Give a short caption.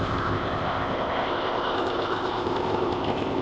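F-35C Lightning II's single Pratt & Whitney F135 turbofan running in afterburner as the jet maneuvers overhead.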